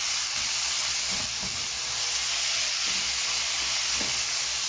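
Pork cubes with onion and garlic sizzling steadily in oil in a nonstick frying pan as they are stirred with a silicone spatula.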